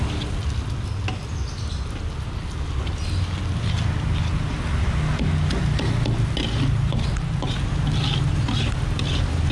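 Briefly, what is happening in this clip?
Spice paste with shallots and bay leaves being stir-fried in an aluminium wok.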